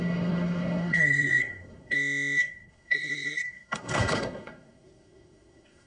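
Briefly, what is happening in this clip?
Microwave oven running with a steady hum that winds down as it stops.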